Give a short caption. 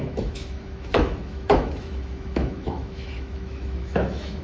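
Soldiers' drill on a hard floor: a series of about eight sharp stamps and knocks, irregularly spaced, over a steady low hum.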